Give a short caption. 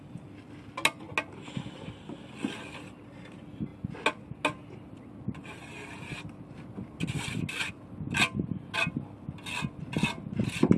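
Steel mason's trowel scraping mortar and knocking against concrete blocks.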